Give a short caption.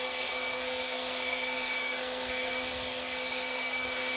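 Greenworks 40V cordless 150 mph leaf blower running at a steady speed: an even rush of air with a steady high whine from the fan.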